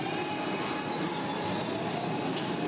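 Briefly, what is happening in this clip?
SEPTA Market-Frankford Line M4 subway train running out of an underground station, its motor whine rising in pitch as it picks up speed over the rumble of wheels on rail.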